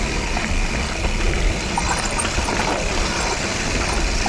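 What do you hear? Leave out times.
Kona Process 153 mountain bike being ridden over rooty, rocky dirt singletrack: a steady rumble of tyres on the trail with frequent clicks and knocks as the bike rattles over roots and rocks.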